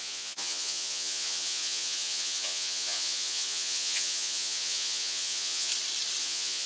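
Chicken pieces frying in hot Crisco shortening in a cast iron skillet: a steady sizzle with a few faint crackles, briefly dropping out just under half a second in.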